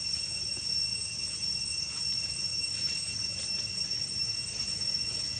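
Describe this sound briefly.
Cicadas droning steadily in two high, unbroken tones, over a low rumble.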